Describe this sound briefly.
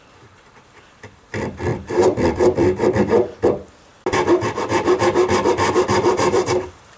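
A hand tool scraping and rasping across wood as an inlaid maple spline is trimmed flush with the foot of a table leg. Scattered single strokes come first.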